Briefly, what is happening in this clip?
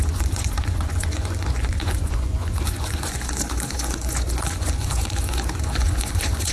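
Rabbits chewing raw vegetables such as carrot close to the microphone.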